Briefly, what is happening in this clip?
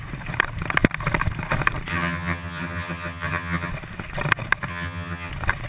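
Mountain bike riding fast over a dirt trail: a continuous rumble of tyres and rushing air, with frequent sharp rattles and knocks from the bike over the bumps.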